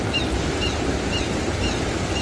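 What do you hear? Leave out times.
Steady rushing of water running through a concrete weir.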